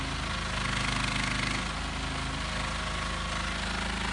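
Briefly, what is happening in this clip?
Agrison mini excavator's engine running steadily while the boom and bucket dig.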